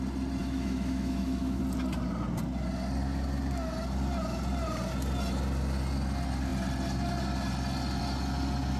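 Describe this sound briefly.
Bobcat stand-on mini track loader's diesel engine running steadily under hydraulic load as the machine pulls a chained ficus hedge stump.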